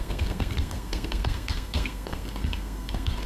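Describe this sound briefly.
Computer keyboard typing: a quick, uneven run of key clicks as a terminal command is typed.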